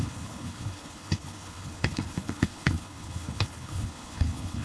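Hornby OO gauge Ruston & Hornsby 48DS model shunter running slowly on a rolling road: a faint, uneven low whirr with scattered sharp clicks, the loudest near the end.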